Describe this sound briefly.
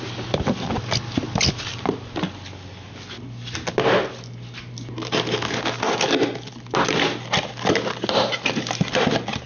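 A cardboard shipping box being opened by hand: tape tearing, flaps pulled open and cardboard crinkling, with many short knocks and clicks from handling. A steady low hum runs underneath.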